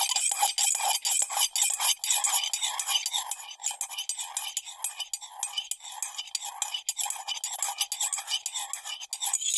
Stirring drink in a coffee mug with a spoon.
ceramic, coffee, cup, metallic, mug, scrape, spoon, stir, stirring